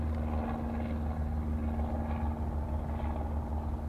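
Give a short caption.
Jet engines of a Boeing KC-46A Pegasus tanker, its two Pratt & Whitney PW4062 turbofans, running as it rolls along the runway: a steady rumble with a low hum that slowly fades.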